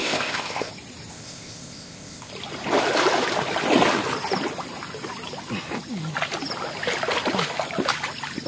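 Water splashing and sloshing as a person swims through a small outdoor pool. One splash at the start, a short lull, then louder splashing from about two and a half seconds in that carries on more softly.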